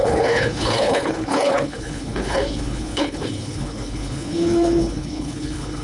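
Spatula stirring and scraping through a soupy soy-and-onion sauce in a nonstick wok, with taps against the pan. The stirring stops about two seconds in, leaving a few light knocks.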